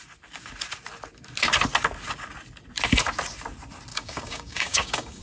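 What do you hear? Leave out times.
Paper pages of a handmade junk journal being turned and handled: irregular soft rustling swishes, with a few sharper flicks and taps.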